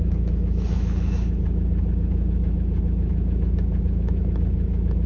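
Ford Transit van's engine idling steadily at about 850 rpm, heard from inside the cab, while it warms up after a cold start at −19 °C. A brief hiss comes about a second in.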